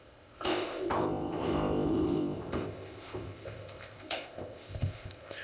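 KONE hydraulic elevator's automatic car doors sliding open about half a second in, with the door operator's motor humming steadily for about two seconds, followed by a few sharp clicks and knocks as the doors finish and the way out is opened.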